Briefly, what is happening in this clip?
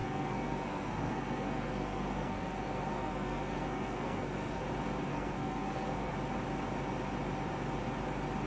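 Desktop laser cutter running as it cuts a lattice of slits into thin plywood: a steady machine hum with a constant high whine.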